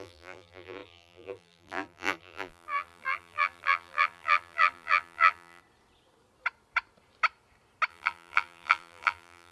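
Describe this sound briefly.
Runs of turkey yelps.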